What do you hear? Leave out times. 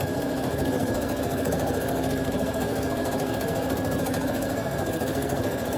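Electric domestic sewing machine running steadily at speed, stitching through layers of water-soluble film.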